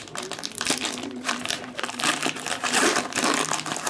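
Foil wrapper of a Pokémon card booster pack being opened and crinkled in the hands, a dense crackling that is loudest about three seconds in.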